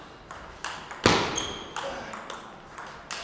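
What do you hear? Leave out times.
Table tennis rally: the ball clicks back and forth off bats and table in a quick, uneven string of sharp ticks.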